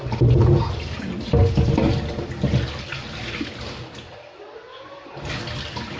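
A stainless electric kettle knocked and handled on a tiled counter, then water poured from it, the pour's pitch rising as the container fills near the end.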